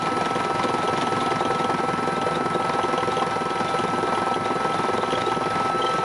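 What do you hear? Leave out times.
Helicopter noise heard inside the cabin: the engines and rotor running steadily, a constant rush with several fixed whining tones over it, no change in pitch or level.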